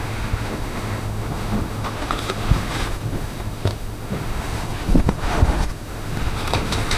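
Small handling noises of gloved hands setting down a cup of paint and picking up a plastic spreader, with a few louder knocks about five and a half seconds in, over a steady low hum.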